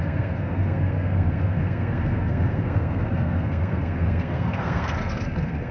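Steady low rumble of a vehicle driving slowly: engine and road noise, swelling slightly about four and a half seconds in.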